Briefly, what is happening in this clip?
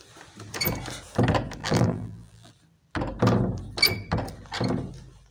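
A panelled door thudding and rattling in its frame as it is pushed and tugged, in two bouts of knocks with a short pause between them; the door is locked.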